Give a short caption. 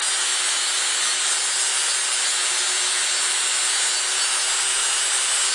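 An electric power tool running steadily under load: a constant motor whine over a rough, hissing working noise.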